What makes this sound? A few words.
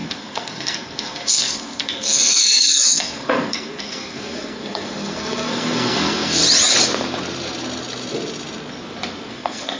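robot motor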